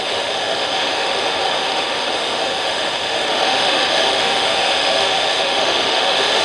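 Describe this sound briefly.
Steady rattling and crunching of a bike riding over a gravel track, heard from a camera on the moving bike, with no clear engine note.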